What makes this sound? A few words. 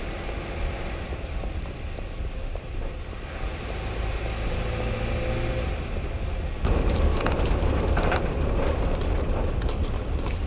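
wind noise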